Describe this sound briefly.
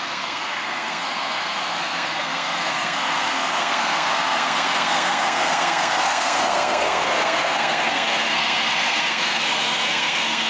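Airbus A319's twin CFM56 turbofans running near idle as the airliner taxis, a steady jet whine and hiss.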